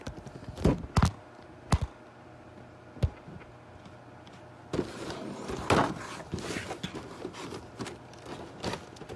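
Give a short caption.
Action-figure packaging being handled and opened: a few sharp clicks and knocks of the box early.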